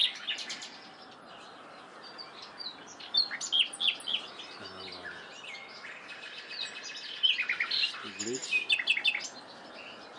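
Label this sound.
songbird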